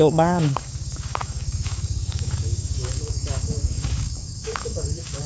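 Insects buzzing steadily and high-pitched in woodland, with a few footsteps on a dirt path and a low, fast buzz underneath.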